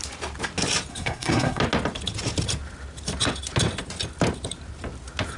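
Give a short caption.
Metal engine parts clinking, tapping and scraping against the aluminium crankcase of a Riga 12 engine as it is assembled by hand.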